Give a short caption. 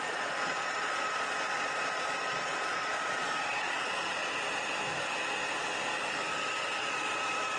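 Embossing heat gun running steadily, its fan blowing hot air to melt embossing powder on embossed cardstock.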